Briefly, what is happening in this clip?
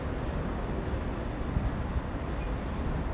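Steady low outdoor rumble with wind buffeting the microphone, no distinct events.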